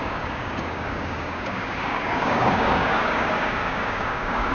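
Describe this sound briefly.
Road traffic on a city street: cars driving past in a steady hum, swelling a few times as vehicles go by.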